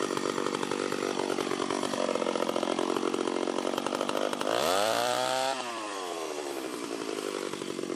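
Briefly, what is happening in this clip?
Ported Stihl 031 AV two-stroke chainsaw running at full throttle while cutting through a tree trunk.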